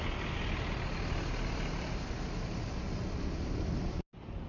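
Hino coach's rear-mounted diesel engine running close by as the bus pulls away, a steady heavy rumble with hiss; it breaks off suddenly near the end.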